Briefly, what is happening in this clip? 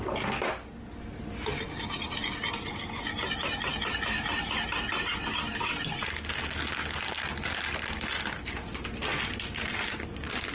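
Metal wire whisk beating a thick mayonnaise dressing in a ceramic bowl: fast, steady clinking and scraping of the wires against the bowl.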